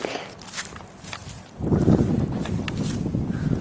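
Footsteps on dry grass and dead leaves: a few light crunches at first, then a denser, continuous rustling from about halfway.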